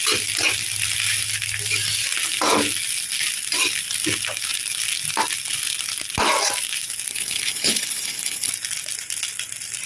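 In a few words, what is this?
frying rice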